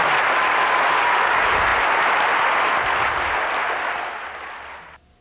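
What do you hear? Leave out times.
Audience applauding.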